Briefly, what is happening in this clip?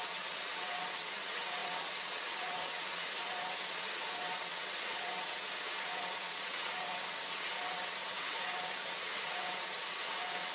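CNC vertical machining center (DMG MORI CMX1100V) end-milling a metal block at high speed: a steady cutting hiss over a steady hum from the spindle.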